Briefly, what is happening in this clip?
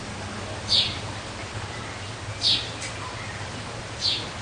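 A small bird chirping outdoors.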